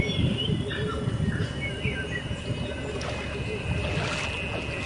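Wind rumbling on the microphone, with a few faint bird chirps and a thin steady high tone.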